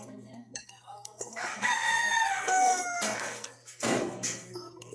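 A rooster crows once, a long call of nearly two seconds whose pitch drops slightly at the end. About four seconds in there is a loud sharp clatter of a spoon in a bowl, with softer eating noises around it.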